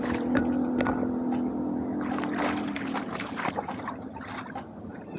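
Bare feet splashing and wading through shallow muddy floodwater, a run of splashes from about halfway through. A steady engine hum sounds under the first half and fades out.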